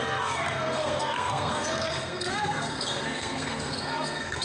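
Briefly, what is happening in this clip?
Live basketball play on a hardwood gym court: a basketball bouncing on the floor amid voices calling out from players and spectators, over a steady low hum.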